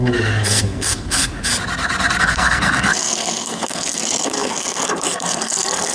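A brush scrubbing the scuffed white plastic back cover of an old iPhone: a steady scratchy rubbing with small ticks, starting about halfway in. Before that there is lighter rubbing and scattered clicks of hand work on the phone parts.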